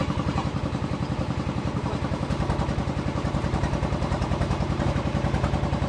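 Bajaj Pulsar 150's single-cylinder four-stroke engine idling steadily, with an even beat of about ten pulses a second.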